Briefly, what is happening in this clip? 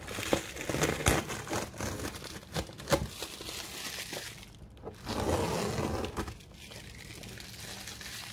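Foil transfer sheet crinkling and masking tape being peeled off a cardboard box.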